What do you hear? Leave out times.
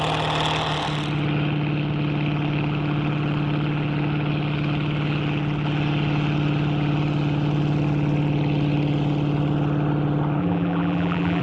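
International 1468 tractor's IH DV550 V8 engine running steadily under load while pulling a six-bottom moldboard plow.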